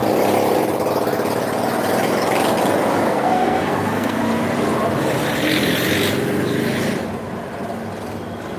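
A steady, loud mechanical drone like an engine or motor running, with a brief cut-out near the end.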